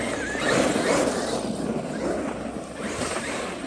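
Traxxas X-Maxx electric RC monster truck driving fast over paving bricks: a rushing rumble of tyres and drivetrain that swells and fades as it passes.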